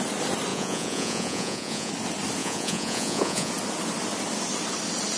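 Steady car noise heard from inside a slowly moving car: engine running and tyres rolling on a wet road.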